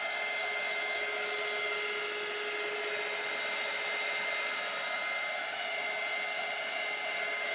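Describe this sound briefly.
Small handheld craft heat tool (embossing heat gun) blowing hot air to dry wet marker ink on a canvas: a steady fan whir with a constant high whine.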